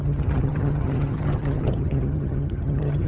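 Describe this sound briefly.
Wind buffeting the microphone of a camera mounted on a moving blokart, mixed with the low rumble of its wheels rolling over asphalt, with occasional small knocks.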